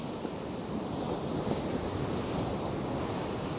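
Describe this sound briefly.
Steady rush of sea surf on the shore.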